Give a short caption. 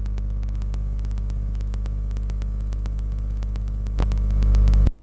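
Loud electrical mains hum with a crackling buzz of rapid clicks, of the kind picked up as interference in an audio line.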